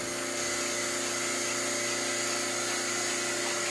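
A milking machine's vacuum pump running steadily with a constant hum. Over it comes a hiss of hot sanitizing water and air being sucked through the teat cups and milk hose as the milking equipment is sanitized.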